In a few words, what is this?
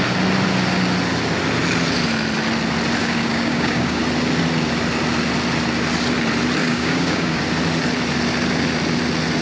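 snowmobile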